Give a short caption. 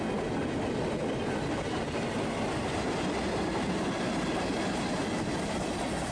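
Freight train passing close by, led by BNSF GE ES44C4 diesel locomotives.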